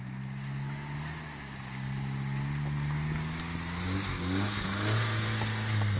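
Mazda Bravo 4WD ute's engine revving under load as it drives up out of a creek crossing and past close by, the engine note climbing in pitch and getting louder, loudest about five seconds in, with a rush of tyre noise as it passes.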